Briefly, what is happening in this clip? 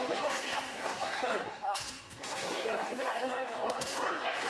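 Young people chattering in a large tent, with clinks of dishes and cutlery as they serve themselves at a buffet table.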